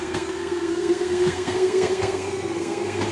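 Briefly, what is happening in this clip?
Tobu 10050-series electric commuter train accelerating away from a station platform.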